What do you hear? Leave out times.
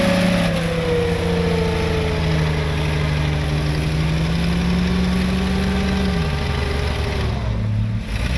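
A vehicle engine running steadily under load while pulling a stuck car free.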